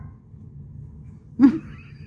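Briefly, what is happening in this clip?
A puppy barking.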